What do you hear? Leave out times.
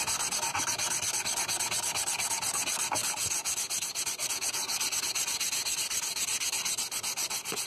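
Hand scrubbing on the metal exhaust heat shield of a Honda NX400 Falcon motorcycle, a steady back-and-forth rubbing that stops briefly a few times. This is the shield being polished toward a mirror shine.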